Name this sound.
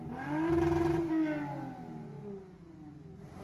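car exhaust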